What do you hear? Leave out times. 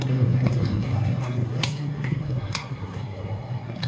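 Metal spoon clinking now and then against a bowl of soup and noodles, with wet chewing sounds.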